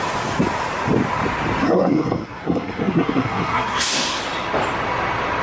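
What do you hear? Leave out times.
Open-top double-decker tour bus running, with wind buffeting the microphone in short low gusts.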